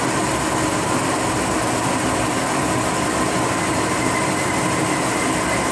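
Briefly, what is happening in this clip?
Metal lathe running steadily, turning down a steam-engine cylinder blank to its final diameter: an even mechanical noise with a faint steady whine.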